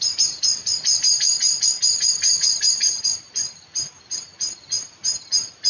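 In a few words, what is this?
cricket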